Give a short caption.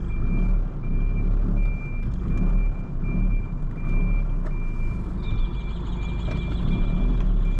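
A van's reverse alarm beeping in a steady, evenly spaced series over the low running of its engine as it backs up slowly.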